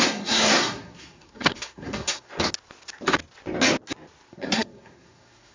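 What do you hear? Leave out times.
Cordless drill-driver whirring in short bursts, backing the screws out of a washing machine's sheet-metal rear access panel, with clicks and knocks of the panel between bursts.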